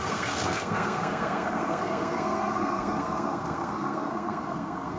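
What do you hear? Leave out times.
Drain jetting in progress: water gushes and splashes steadily from a drain pipe into a brick chamber as the jetter hose clears root ingress, with the steady run of the jetting machine underneath.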